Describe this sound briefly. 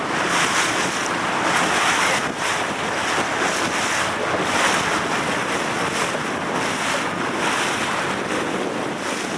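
Wind buffeting the microphone in uneven gusts, over water splashing and rushing around a small boat.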